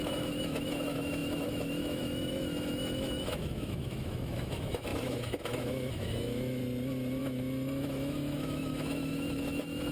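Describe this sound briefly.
Rally-prepared Vauxhall Nova 1.4SR engine on motorcycle carburettors at full effort, revs climbing and dropping back again and again through gear changes, over a steady hiss of tyres on loose gravel.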